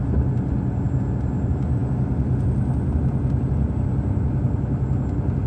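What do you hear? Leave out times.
Detroit Diesel Series 60 diesel engine of a 2002 MCI D4000 coach running at a steady speed, heard from inside the bus, with a faint high whine drifting slowly up and down.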